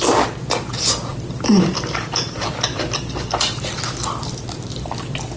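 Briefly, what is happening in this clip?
Close-up wet chewing and mouth sounds of someone eating boiled shell-on shrimp in sauce: scattered smacks, sucks and clicks.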